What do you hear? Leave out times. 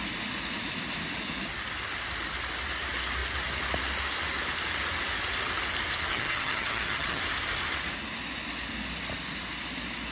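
Steady outdoor rushing noise of river water lapping and breaking against a rocky bank.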